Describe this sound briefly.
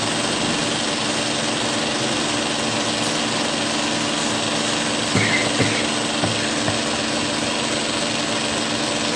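Belt grinder running steadily, a motor hum under the hiss of the abrasive belt, while a straight razor blade is finish-ground edge-down against the belt over the contact wheel.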